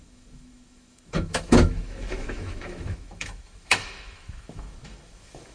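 Hvilan elevator's door and gate being opened: a cluster of loud clanks about a second in, a sliding rattle for a couple of seconds, then a single sharp click about three and a half seconds in.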